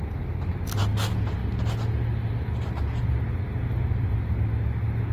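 Paper Plastigage envelope handled between the fingers, giving a few short crinkles about a second in and a couple more later, over a steady low hum.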